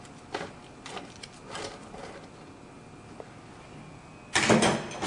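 Light clicks of the battery hold-down bolt being turned out by hand, then a louder scraping rustle of about a second, starting some four and a half seconds in.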